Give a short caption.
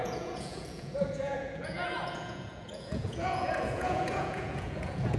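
Spectators and players shouting and talking, indistinct, over a basketball bouncing on a hardwood gym floor, all echoing in a large hall.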